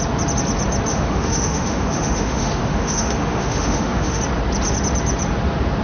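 An insect, most likely a cricket, chirping in short high-pitched pulsed trills that repeat about once or twice a second, over a steady low outdoor background rumble.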